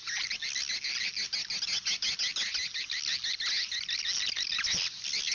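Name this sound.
swiftlet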